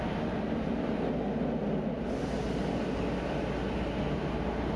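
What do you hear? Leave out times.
Tokyu 8500 series train with Hitachi traction motors heard from inside the car, running in the subway tunnel: steady motor and wheel-on-rail noise with some clickety-clack.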